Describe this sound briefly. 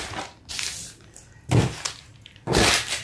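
Stiff brown pattern paper rustling and crackling as it is unfolded and smoothed flat on a table by hand, in several short bursts.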